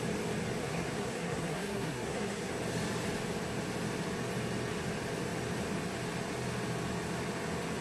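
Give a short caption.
Steady mechanical hum of workshop machinery running.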